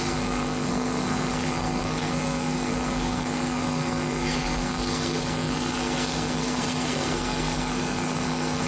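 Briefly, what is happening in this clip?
Steady electrical mains hum, several even tones held without change.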